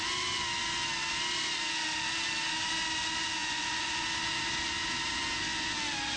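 FPV quadcopter's electric motors and propellers whining steadily, a high pitched hum over a rush of air, the pitch wavering slightly with small throttle changes.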